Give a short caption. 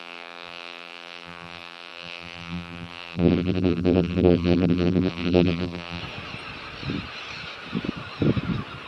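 A cormorant colony calling: a dense, continuous chorus of many overlapping calls.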